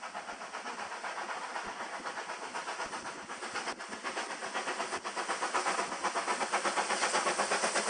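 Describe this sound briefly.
GWR 5101 class 2-6-2T steam tank locomotive No 5199 approaching and passing with its train of coaches. The sound builds steadily, peaks with the wheels clattering over the rail joints, and fades as the train goes away.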